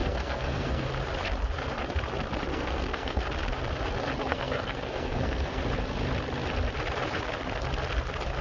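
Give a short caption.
Steady wind rush buffeting the microphone on a moving motorcycle, with the engine running underneath as a low steady hum.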